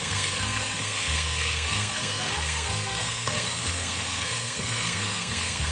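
Diced onion, garlic and thyme sizzling steadily in olive oil in an enamelled pot while being stirred with a wooden spoon; the onion is being sweated until translucent, not browned.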